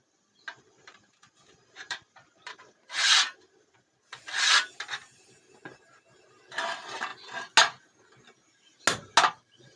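Metal scraping on thin steel strip in several short, separate strokes. Two sharp knocks come near the end, likely metal pieces set down on a wooden block.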